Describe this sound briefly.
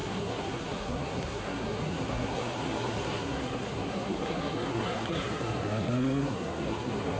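Steady wash of ocean surf with wind buffeting the microphone.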